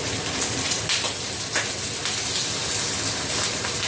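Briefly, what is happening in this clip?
Egg sizzling as it fries in a little oil in a stainless steel wok, with a few sharp clicks of a metal spatula against the pan as the egg is broken up and stirred.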